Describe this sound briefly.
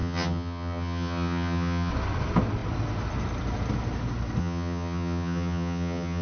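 Vintage car engine running steadily with a low rumble.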